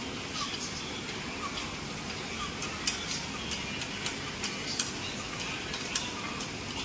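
Steady gym room noise with scattered light clicks and ticks at irregular moments.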